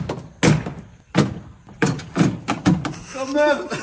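A series of sharp knocks on the underside of the front of a Volvo 240, about one every half second and coming faster in the second half, as the broken front blade is banged back into place during a roadside repair.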